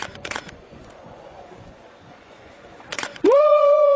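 Two sharp clicks just after the start, then about three and a half seconds in a loud, long, high-pitched held cry that rises at its onset and then holds one steady pitch.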